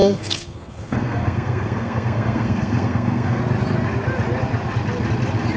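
A heavy tow truck's engine running steadily at low revs, from about a second in, with faint voices in the background.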